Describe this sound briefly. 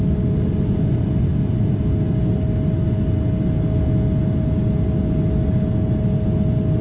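Steady cabin noise of an Embraer 175 in its climb: a dense low rumble of the GE CF34 turbofan engines and the airflow over the fuselage, with a steady droning tone running through it.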